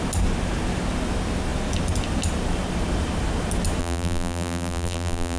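About seven faint clicks of a computer mouse, single or in quick twos and threes, over a faint low hum.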